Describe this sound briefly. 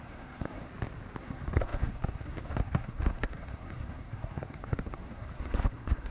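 Cessna 152 cabin noise in flight: a steady drone from the engine and propeller, with many crackles of wind buffeting the microphone.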